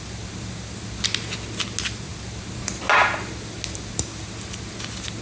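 Light clicks of a small glass bottle and its plastic cap being handled, then a short scraping rattle a little past halfway as the cap is twisted and pulled off.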